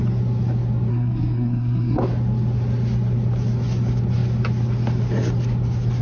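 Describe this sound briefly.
Cotton rag rubbing and wiping over a leather shoe upper, applying solvent to strip the surface colour, faint over a steady low hum.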